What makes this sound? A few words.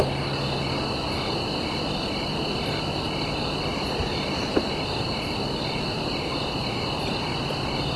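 cricket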